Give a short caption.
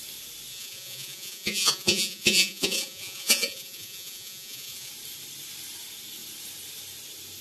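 Ashkaliya batter sizzling steadily in the cups of a multi-cavity appe pan on a gas stove. Four bursts of metal utensils clicking and scraping against the pan and bowl break in as batter is ladled in.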